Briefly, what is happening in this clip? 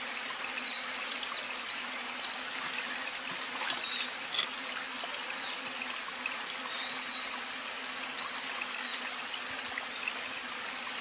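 Outdoor ambience.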